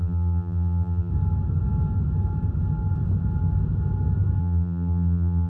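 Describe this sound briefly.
Boeing 787-9 cabin noise through takeoff and the first climb, heard from a seat over the wing.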